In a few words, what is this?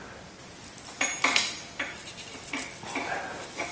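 pliers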